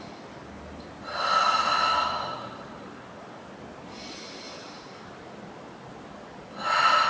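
A woman breathing slowly and deeply, three audible breaths in about eight seconds, the first and last louder than the faint middle one.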